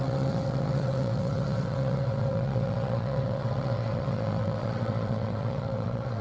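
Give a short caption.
Amtrak Piedmont passenger train pulling out and passing close by: the coaches roll over the rails with a dense steady noise over a steady diesel hum.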